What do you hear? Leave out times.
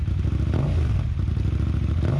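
KTM 790 Duke's parallel-twin engine idling loud and open with its stock silencer removed.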